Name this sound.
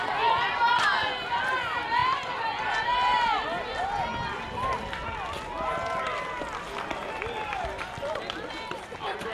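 softball bat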